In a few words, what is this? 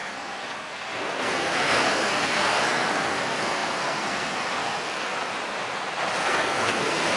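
ocean waves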